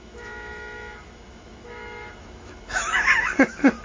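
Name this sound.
horn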